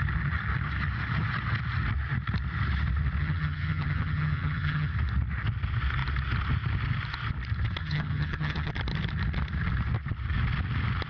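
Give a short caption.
Telemark skis running over packed snow, heard through a camera mounted on the ski: a steady rushing hiss and rumble of the ski base and edges on the snow.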